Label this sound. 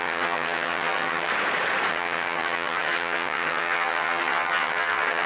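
applause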